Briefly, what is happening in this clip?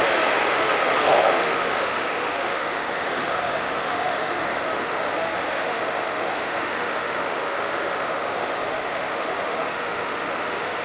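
Hand-held hair dryer switched on and blowing steadily, used to dry fresh paint on a small craft box.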